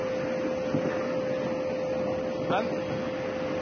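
Vacuum carrot-unloading machine running: a steady whir with one constant humming tone.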